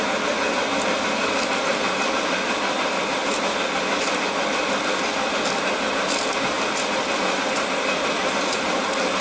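A steady machine-like drone, with scattered light clicks and clatter of bamboo arrows as they are pulled out of a straw target and gathered into bundles.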